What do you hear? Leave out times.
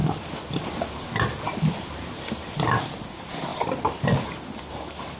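Pigs grunting.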